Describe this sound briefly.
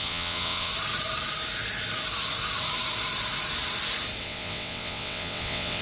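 A 2x72 belt grinder running slowly with a 1200-grit belt, a knife edge drawn back and forth against it with a steady hiss while the burr is thinned down.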